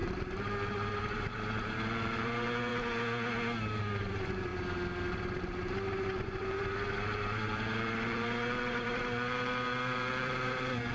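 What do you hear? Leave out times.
Honda race motorcycle's engine at race pace, filmed onboard.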